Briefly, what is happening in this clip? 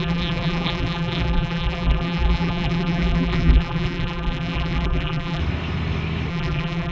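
Bell 47 helicopter's piston engine idling with the rotors turning slowly: a steady low drone.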